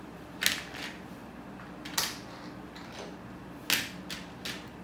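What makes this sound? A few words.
Lego bricks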